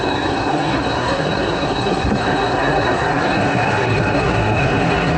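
Vevor MX 400 mini lathe running at about 300–400 RPM: a steady motor and gear hum with a faint high whine, and a single sharp click a little over two seconds in.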